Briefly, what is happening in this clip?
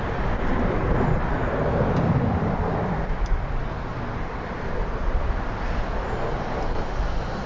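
Twin-engine widebody jet airliner on its take-off roll.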